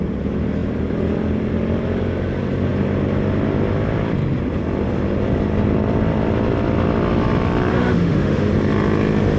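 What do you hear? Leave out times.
Motorcycle engine running while riding along a road, its pitch rising and falling slowly with speed, over a rumble of wind and road noise.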